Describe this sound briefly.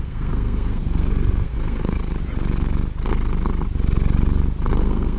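Domestic cat purring close to the microphone, a continuous low rumble that pulses in an even in-and-out rhythm.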